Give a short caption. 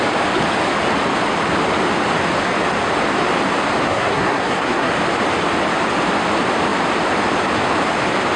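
Steady rush of water from a waterfall and stream inside a cave, an even noise that keeps the same level without a break.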